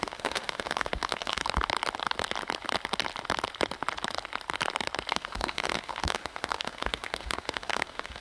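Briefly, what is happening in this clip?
Steady rain falling, a dense crackle of drops hitting surfaces close to the microphone.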